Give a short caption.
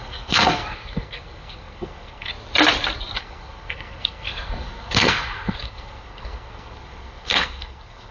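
Sticks of firewood being snapped by hand.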